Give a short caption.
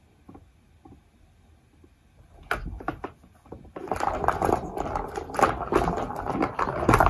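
Ball rolling round a plastic circuit-track cat toy: a burst of rattling as the cat bats it.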